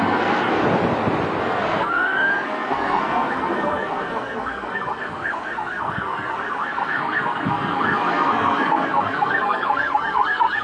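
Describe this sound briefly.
Emergency vehicle siren.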